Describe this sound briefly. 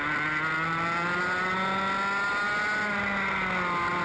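TAG kart's 125cc two-stroke engine, recorded on board at racing speed.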